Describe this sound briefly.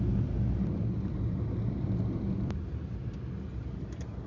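Steady low rumble of a car driving, heard from inside the cabin.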